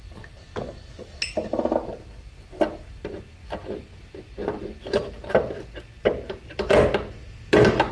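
Hard plastic knocks and clacks as a black plastic cover is pushed and tapped into place over a Yamaha Xeon scooter's CVT pulley. The knocks come irregularly and grow louder from about six and a half seconds in.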